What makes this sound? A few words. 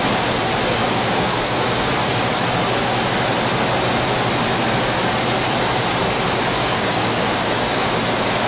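noise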